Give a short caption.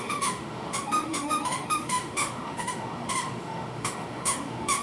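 A dog's squeaky toy squeaking over and over as a puppy chews it.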